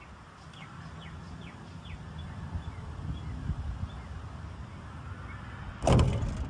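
A truck's steel cab door slamming shut about five and a half seconds in: one sharp bang with a short ringing tail, over a low rumble and faint high chirps.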